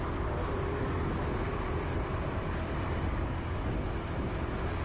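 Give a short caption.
Steady road and wind noise from a vehicle driving at speed on a highway.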